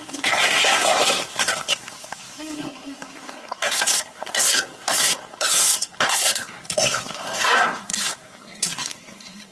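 Steel cookware clattering: a steel lid comes off a kadai with clinks, then a steel spatula scrapes chopped spinach off a steel plate in a run of quick strokes, with clinks against the pan rims, and stirs it into the curry.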